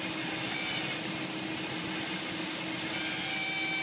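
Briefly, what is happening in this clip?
Cessna 172S heard inside the cockpit in the landing flare, its engine throttled back to idle under a steady rush of air.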